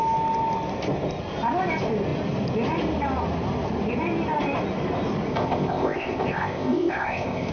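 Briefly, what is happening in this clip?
Kanto Railway Joso Line diesel railcar running, heard from inside the car: the engine's steady drone under the rumble of the wheels on the rails. Voices can be heard in the car over it.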